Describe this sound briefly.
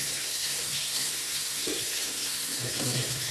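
Tap water running steadily into a bathroom washbasin, starting suddenly as the tap is opened, with hands being rinsed under the stream.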